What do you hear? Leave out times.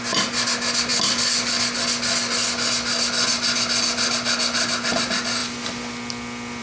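Back of a Japanese chisel rubbed flat on a DMT diamond sharpening plate to knock off the burr from honing.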